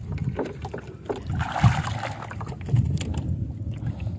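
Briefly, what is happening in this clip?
Water sloshing and splashing around people wading chest-deep while hauling a fishing net.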